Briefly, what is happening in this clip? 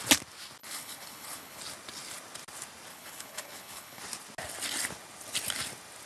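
Gloved hands working wet mud between flat stone slabs on an ondol floor.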